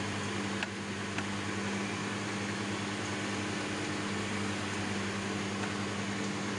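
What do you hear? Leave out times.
An engine idling steadily, a low even hum, with a few faint clicks and taps from hand work on the air-conditioning housing.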